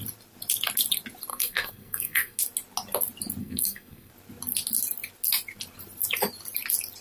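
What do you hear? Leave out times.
Close-miked chewing of salad greens: irregular crisp crunches and wet mouth clicks.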